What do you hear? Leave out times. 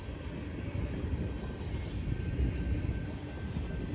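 Empty freight tank cars rolling past at low speed, their steel wheels giving a steady rumble and clickety-clack over the rail joints.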